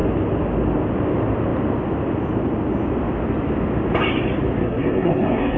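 Steady wind and road rumble of a moving motorcycle with its engine running, as heard from a bike-mounted camera, with a brief hiss about three and a half seconds in.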